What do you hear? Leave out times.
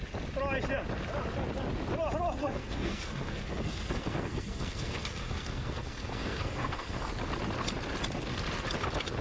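Wind buffeting the rider's action-camera microphone on a downhill mountain bike, with the tyres and bike rumbling and rattling steadily over a dry dirt track.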